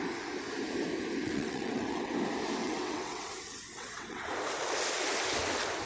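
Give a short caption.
Rough Pacific surf.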